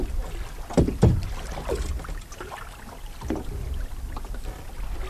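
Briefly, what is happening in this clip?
Water lapping against a small boat's hull with a steady low wind rumble, broken by scattered small knocks and clicks from handling gear aboard.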